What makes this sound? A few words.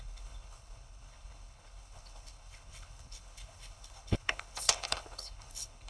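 eraser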